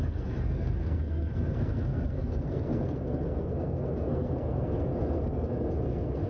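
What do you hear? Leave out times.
Airliner cabin noise on landing: steady engine and air rush on final approach.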